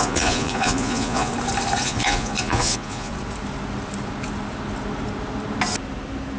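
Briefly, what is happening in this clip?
Soybean sprouts being tossed with seasoning in a wok pan with a wooden spatula.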